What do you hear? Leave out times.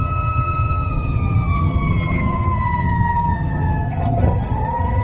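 Fire engine's siren wailing.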